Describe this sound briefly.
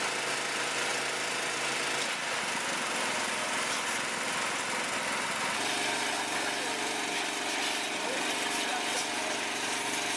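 High-pressure washer at work: an engine running steadily under the hiss of the water jet spraying, the engine tone changing abruptly several times.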